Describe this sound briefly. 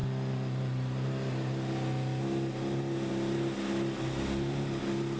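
Honda CBR600RR's 599 cc inline-four, breathing through an aftermarket Jardine carbon-fibre exhaust, running at a steady, unchanging speed with no revving.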